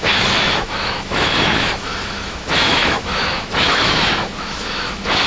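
A man breathing heavily close to the microphone: five loud breaths, about one every second or so.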